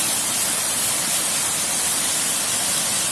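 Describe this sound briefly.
Steady rushing of a waterfall and stream rapids, an even hiss with nothing else standing out.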